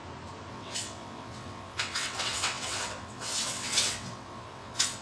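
A steel spoon scraping the cream filling off a split Oreo biscuit, with light clinks of metal against the steel plate: a few short scraping bursts in the middle and a sharp click near the end.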